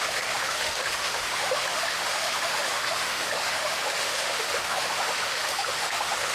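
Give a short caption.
Shallow woodland creek running: a steady, even babble of flowing water.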